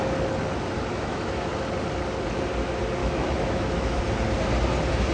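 Kubota B6001 mini tractor's small diesel engine running steadily.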